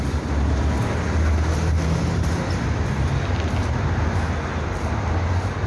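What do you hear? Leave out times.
Steady low rumble of outdoor city background noise with no single clear event.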